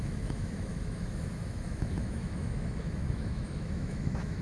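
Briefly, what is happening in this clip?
Low, steady rumble of a short freight train's cars rolling away down the track, with a few faint clicks.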